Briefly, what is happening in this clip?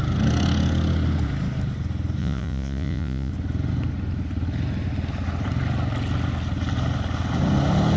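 Quad ATV engine, likely the CFMoto 500A, running and revving as the quad drives through shallow river water.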